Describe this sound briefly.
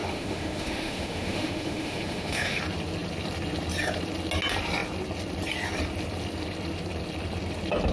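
A spatula stirs and scrapes thick chickpea curry in a pan over a steady sizzle. Sharp clicks and scrapes ring out where the spatula knocks the pan.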